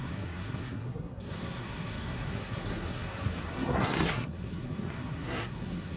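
Pressure-washer jet spraying water onto a car's windscreen and bonnet, rinsing off the soap foam. It is a steady hiss of spray that swells louder for a moment about four seconds in, and again briefly near the end.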